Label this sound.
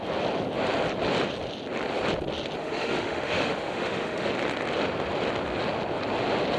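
wind noise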